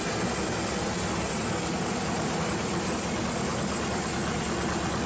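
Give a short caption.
Sawmill machinery running steadily: a loud, even machine din with an engine hum underneath, with no breaks or changes.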